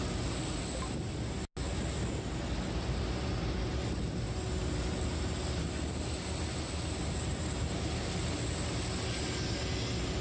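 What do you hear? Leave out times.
Steady truck engine and road noise heard from inside the cab while cruising on a highway.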